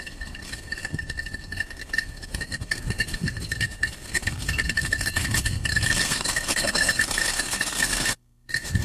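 A bird dog's collar bell jingling steadily as the dog works through cover, a constant small ringing with many quick clinks. Brushing through undergrowth grows louder about halfway through, and the sound cuts out for a moment near the end.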